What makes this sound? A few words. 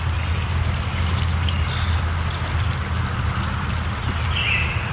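river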